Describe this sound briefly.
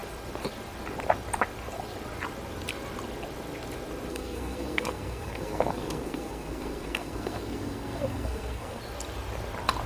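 Close-miked chewing and mouth sounds of a person eating, with scattered wet clicks and smacks.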